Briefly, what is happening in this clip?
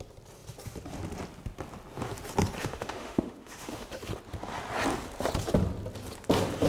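Packaging being handled during an unboxing: a cardboard box and its flaps knocked and shifted, a foam packing sheet pulled out, and plastic bubble wrap rustling and crinkling, with many irregular clicks, knocks and thunks.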